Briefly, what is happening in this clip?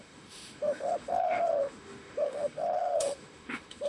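A dove cooing.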